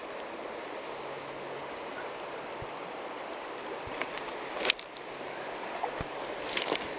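Steady rushing of river water flowing past a gravel bank, with a few sharp clicks and knocks about four and a half seconds in and again near the end.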